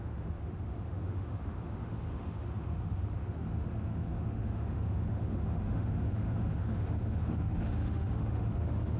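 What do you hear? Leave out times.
A Volvo multi-axle coach's horn sounds in short toots over the engine and road noise in the driver's cab.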